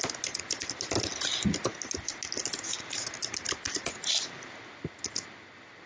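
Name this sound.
computer keyboard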